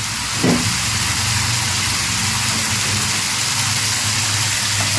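Mushroom and potato masala frying in a pan: a steady sizzling hiss over a low hum.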